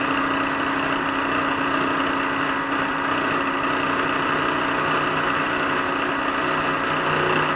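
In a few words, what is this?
milling machine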